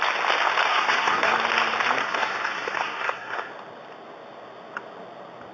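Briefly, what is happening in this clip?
Audience applauding.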